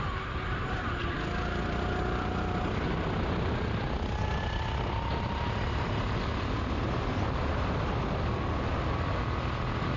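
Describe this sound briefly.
Go-kart engine running hard at speed, its pitch rising and falling through the corners, under a steady rush of wind noise.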